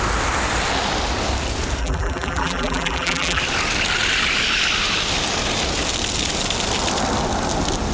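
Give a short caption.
A gravel bike's tyres rolling over packed snow, a steady noisy hiss, with wind rumbling on the microphone of the chest-mounted camera.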